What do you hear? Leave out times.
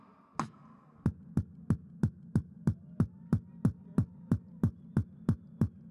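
Human beatboxing through a handheld stage microphone: a quick run of clicks and snares, pitched vocal tones.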